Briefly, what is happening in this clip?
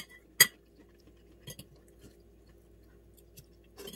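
Metal fork clinking and scraping against a ceramic bowl during eating, a few sharp scattered clinks.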